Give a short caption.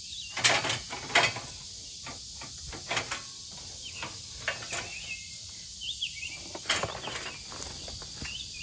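An orange ratchet strap is cranked tight over a ladder stand on an ATV rack.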